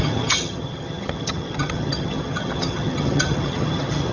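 Small clicks and taps of metal parts being handled on a transmission valve body, with one sharper click about half a second in and lighter ticks scattered after it. A steady low hum runs underneath.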